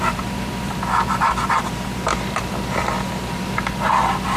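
Pencil scratching in irregular short strokes, tracing around a component on a project box lid to mark the outline of a cutout.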